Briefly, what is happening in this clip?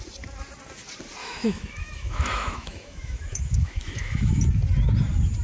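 A bleat from a grazing flock of sheep and goats.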